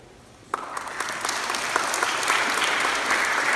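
An audience clapping their hands in applause, breaking out suddenly about half a second in and swelling.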